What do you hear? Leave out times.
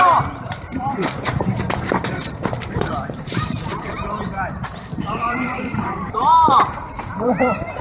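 Cricket bat striking a cricket ball.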